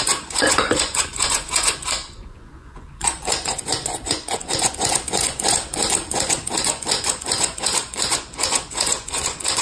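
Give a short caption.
Hand-crank flour sifter being turned, its rotating wires rasping flour through the mesh in rapid clicks. The clicking comes in three bouts.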